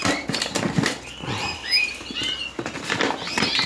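A large plastic bag of dry egg food crinkling as it is handled, in a string of short, sharp crackles.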